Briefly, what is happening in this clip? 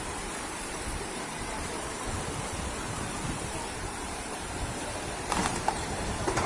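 Steady rushing of fast-flowing floodwater surging down a street.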